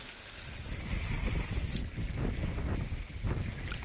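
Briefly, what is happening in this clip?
A mountain bike descending a dry dirt singletrack: wind rumbling on the microphone, tyres crunching over dirt, and the bike's chain and frame rattling and knocking over bumps.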